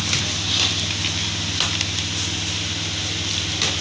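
A sharp knock as a Lenovo G50-70 laptop is turned over and set down on the bench, then a few light clicks and taps from handling it. A steady low hum runs underneath.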